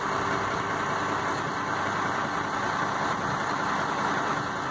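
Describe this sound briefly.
A 1992 Ford LT8000 dump truck's 7.8-litre inline-six diesel engine idling steadily.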